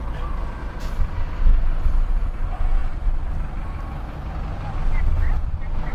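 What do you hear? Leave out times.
Road traffic at a street intersection: vehicle engines running.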